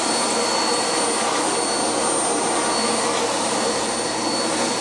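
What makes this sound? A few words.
vacuum cleaner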